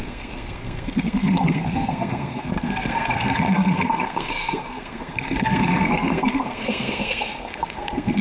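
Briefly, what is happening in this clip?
Scuba diver's regulator heard underwater.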